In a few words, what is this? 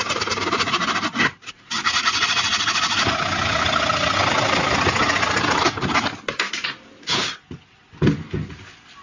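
hacksaw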